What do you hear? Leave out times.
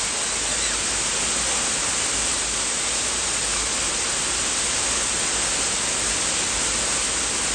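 Steady rushing of a waterfall pouring into a pool, an even hiss with no breaks.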